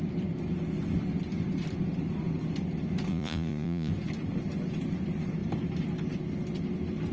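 Cabin noise of an Airbus A320-214 taxiing after landing: a steady low rumble from its CFM56 engines at idle and the aircraft rolling on the runway. There is one sharp click about halfway through.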